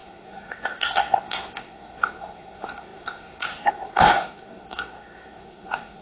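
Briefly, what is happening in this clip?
Lock picks working in the sliders of an EVVA Dual lock: scattered faint metallic clicks and taps at irregular intervals, a few much louder.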